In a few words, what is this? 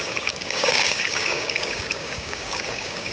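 handling noise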